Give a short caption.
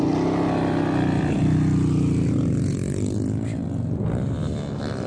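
Two motorcycles, a Harley-Davidson V-twin and a Honda Grom single, revving hard as they launch from a standstill and accelerate away on a dirt track.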